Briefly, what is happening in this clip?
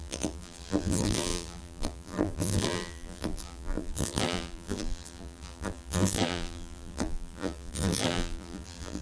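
Glass cutter scoring sheets of pink glass.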